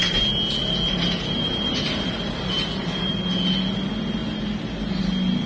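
Steady background hum with a constant high-pitched whine running underneath.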